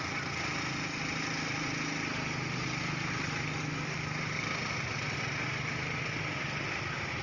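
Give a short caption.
Vehicle engines running close by: a cattle truck's engine idling and moving off slowly, with motorcycle engines passing, a steady mechanical din.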